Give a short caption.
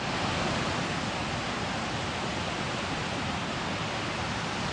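Steady rushing of a multi-tiered waterfall, the Kuang Si Falls cascades pouring over rock ledges into a pool.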